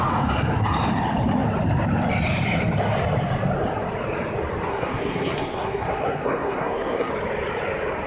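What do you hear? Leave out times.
Double-stack intermodal container train passing close: steel wheels on rail rumbling and clattering under the well cars, with a few brief high-pitched bursts.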